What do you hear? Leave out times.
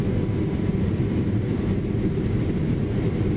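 Steady in-cabin noise of a Boeing 777 on approach: the deep rush of airflow past the fuselage and the drone of its GE90 turbofan engines, with a faint steady hum above it.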